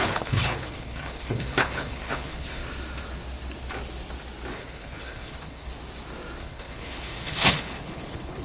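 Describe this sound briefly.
Steady high-pitched chirring of crickets.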